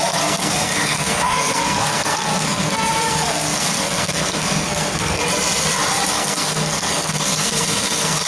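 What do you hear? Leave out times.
Besan-coated raw banana slices shallow-frying in hot oil in a pan: a steady sizzle, with two faint clicks late on.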